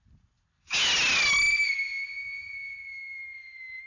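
A Turbo Salut whistling rocket launches about a second in with a loud rushing burst, then climbs with a steady high whistle that sinks slightly in pitch and fades over about three seconds.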